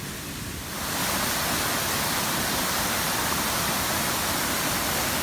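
Rushing water of a fast-flowing river tumbling over rapids: a steady rushing noise that grows louder about a second in and then holds.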